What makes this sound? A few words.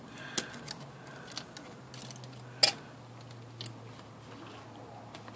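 typewriter mechanism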